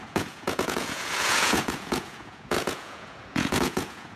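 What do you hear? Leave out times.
Consumer aerial fireworks firing in rapid volleys of sharp launch shots and bursts. They come in three runs that each cut off suddenly.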